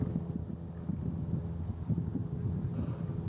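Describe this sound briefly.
A steady engine drone with several held low tones that swells and fades slightly, over the open-air noise of a soccer field.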